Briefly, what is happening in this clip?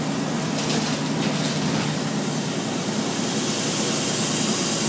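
Wright Eclipse Urban Volvo single-deck bus heard from inside while under way: its diesel engine and cooling fan give a steady drone over road noise and hiss.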